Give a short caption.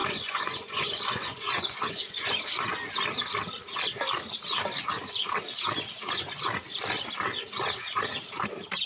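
Milk squirting in quick jets from a cow's teats into a steel bucket as it is milked by hand, giving a steady run of rapid swishing strokes.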